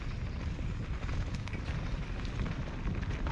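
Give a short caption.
Mountain bike running fast down a dirt forest trail, heard from a bar- or helmet-mounted camera: a steady wind rumble on the microphone over tyre noise, with scattered clicks and rattles from the bike.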